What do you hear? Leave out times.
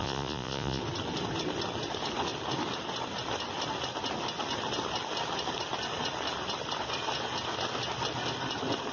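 Black River & Western 2-8-0 No. 60 steam locomotive running: a steady rushing hiss with a fast mechanical rattle.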